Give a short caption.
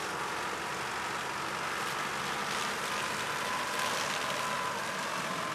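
A combine harvester and a tractor running side by side while harvesting and unloading corn: a steady mix of engine and threshing-machinery noise that grows gradually louder as they approach.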